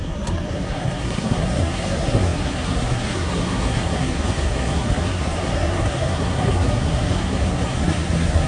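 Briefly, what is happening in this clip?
Motor vehicle driving on a road: steady engine and road noise, the engine's pitch drifting slowly up and down.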